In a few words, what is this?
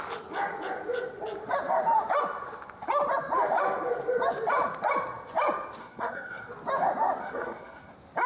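dog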